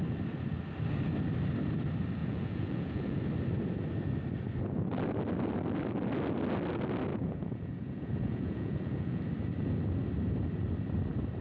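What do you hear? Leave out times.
Wind rushing over the microphone of a moving motorcycle, over steady engine and road noise.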